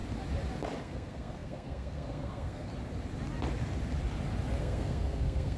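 Two sharp firework pops, about three seconds apart, over a steady low rumble of surf and wind on the microphone.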